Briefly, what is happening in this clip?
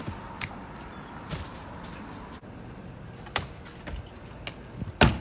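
Scattered sharp thuds and slaps of a freerunner's shoes landing on concrete and grass and his hands striking rails and walls, heard over outdoor background noise.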